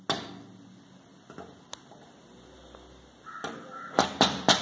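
Indian grey hornbill tapping its bill against window glass: one sharp tap, then after a pause a quick run of four taps near the end.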